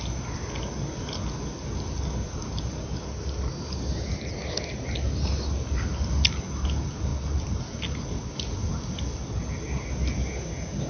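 Cicadas shrilling in a steady, high buzz that dips briefly about three and a half seconds in and then resumes. Scattered short high chirps and a low rumble sit underneath.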